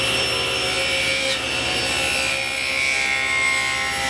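SawStop table saw cutting a non-through groove along a wooden board fed past the blade, a steady saw-cutting noise with a high whine that slowly sinks in pitch as the blade takes the load.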